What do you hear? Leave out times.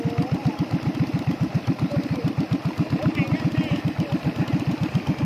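A small boat's engine running steadily at an even speed, its firing a fast, regular chugging, heard from on board the boat.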